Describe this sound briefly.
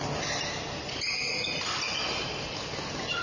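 Badminton rally in a large hall.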